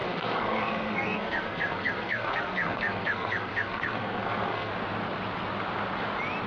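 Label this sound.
bird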